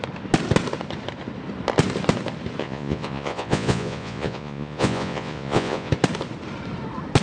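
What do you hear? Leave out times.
Aerial firework shells bursting one after another.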